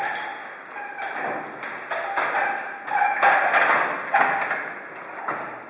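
Knocks and taps from an aluminium stepladder as a man climbs and stands on it, over rustling and handling noise.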